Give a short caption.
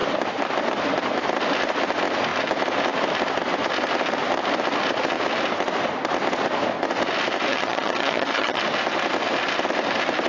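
Fireworks display.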